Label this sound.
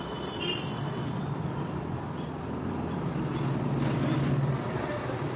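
traffic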